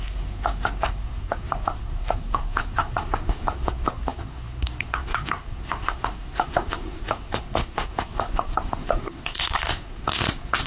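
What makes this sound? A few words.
comb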